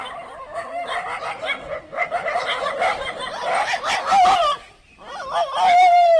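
Dogs yelping and whining in a tense face-off between a Doberman and a pack of stray dogs, with a long drawn-out whine near the end.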